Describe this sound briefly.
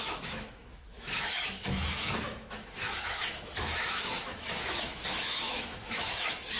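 Hand plane shaving the face of a wooden cutting board in repeated quick push strokes, the blade hissing and rasping through the wood with short pauses between passes.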